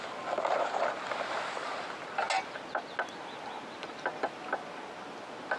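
Spoon and camp dishes clinking during a meal: a series of short, sharp clinks, the loudest about two seconds in.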